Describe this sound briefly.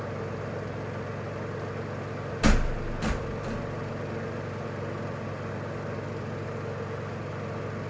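A few sharp knocks of a pen and hand against a wooden tabletop while drawing.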